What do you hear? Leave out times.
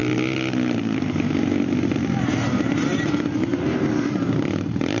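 Motocross dirt bike engines revving up and down in pitch, more than one running at once.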